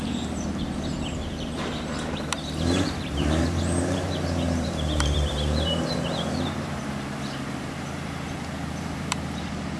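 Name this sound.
truck engine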